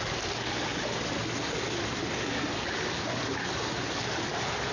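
Water trickling steadily over the stones of a small garden waterfall.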